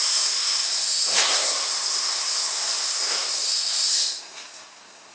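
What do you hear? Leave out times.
Air hissing out of an inflated balloon through narrowed drinking-straw jets on a homemade balloon-powered helicopter.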